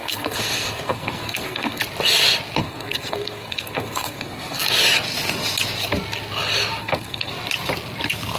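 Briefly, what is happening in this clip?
Eating rice and fried chicken by hand: irregular short clicks and smacks of chewing, with fingers working the rice on the plate.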